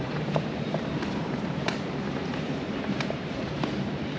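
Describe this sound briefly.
Footsteps on a concrete floor, heard as scattered faint clicks over a steady hum of room air handling.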